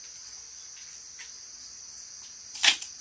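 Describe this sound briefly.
Steady high-pitched drone of insects such as crickets.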